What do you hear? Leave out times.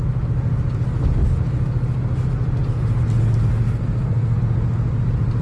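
A car on the move heard from inside the cabin: a steady low drone of engine and road noise, with an even hiss of tyre and wind noise above it.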